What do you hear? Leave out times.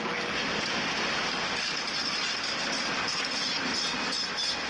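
Caterpillar demolition excavators working on concrete rubble: diesel engines and hydraulics running steadily, with concrete crunching and grinding.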